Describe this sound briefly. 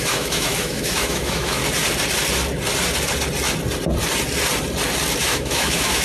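A plastic bag rustling as fish fillets are shaken and worked in breadcrumbs to coat them.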